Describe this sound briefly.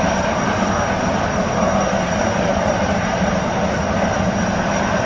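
Jetfoil's gas turbines running as it pulls away under water-jet propulsion: a steady jet-like rush with a thin, high, steady whine over it.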